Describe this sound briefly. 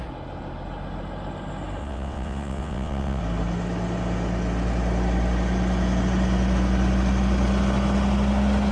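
Heavy diesel truck engines running as trucks drive past one after another, one engine climbing steadily in pitch as it pulls away.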